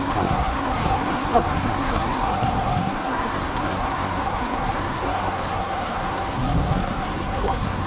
snow is falling on the crackling high voltage lines...tractor passing by my recorder...
21 February 2018, ~15:00